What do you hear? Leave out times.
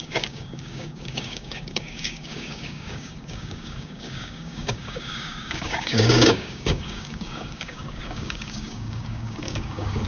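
Handling noises during motorcycle chain work.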